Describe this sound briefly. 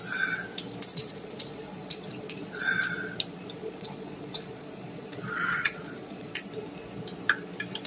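Chicken wings deep-frying in peanut oil in a cast-iron skillet: the oil sizzles with scattered crackles and pops while the wings are turned and lifted out with tongs.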